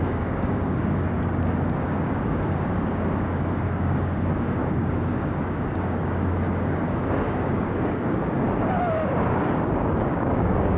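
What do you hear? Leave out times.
Passenger ferry running at speed across open sea: a steady low engine drone under the rushing of its churning wake.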